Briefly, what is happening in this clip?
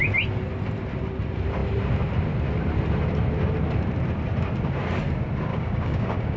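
Intercity bus engine running steadily under way, heard from inside the cabin as a continuous low rumble.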